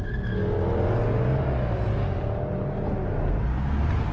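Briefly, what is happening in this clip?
Pickup truck engines and road noise heard from inside a moving vehicle, a deep rumble throughout.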